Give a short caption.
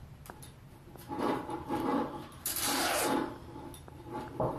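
Plastic zip tie being cinched around a copper pipe and wire.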